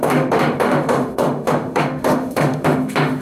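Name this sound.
hammer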